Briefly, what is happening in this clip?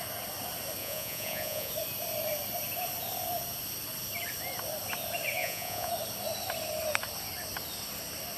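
Morning chorus of birds in tropical forest: many short chirps and warbling calls, with a steady high-pitched hum underneath throughout.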